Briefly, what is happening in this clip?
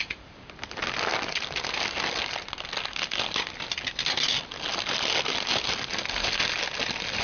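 Plastic packaging bag being cut and pulled open, crinkling. A few light clicks come first.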